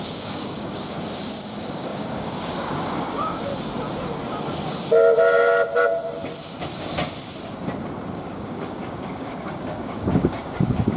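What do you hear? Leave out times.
Bundaberg Fowler 0-6-2T narrow-gauge steam locomotive rolling slowly in, with steam hissing from its cylinders.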